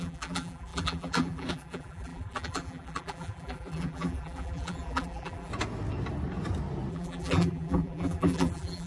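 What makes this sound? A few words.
hand tools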